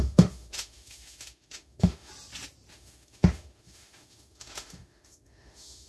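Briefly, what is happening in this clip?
Parchment paper crinkling as it is handled and laid out.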